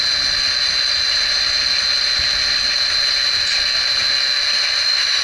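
HO-scale model diesel locomotives running slowly on track, their small electric motors and gears giving a steady high-pitched whine over a soft hiss.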